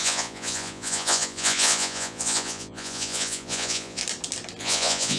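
Shiny purple wrapping being crinkled and torn open by hand, a continuous irregular crackle as small items are unwrapped.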